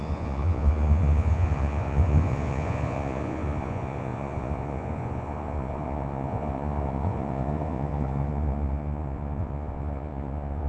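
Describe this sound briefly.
City street traffic with a tram.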